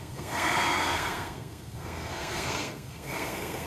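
A woman's slow, faint breathing while she holds a deep yoga squat: two long breaths of about a second each, the first just after the start and the second past the middle.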